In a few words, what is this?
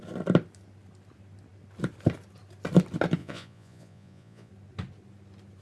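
cat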